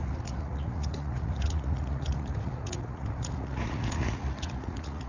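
Footsteps on a paved path: irregular sharp clicks and scuffs, with a brief scuff about four seconds in, over a low steady rumble.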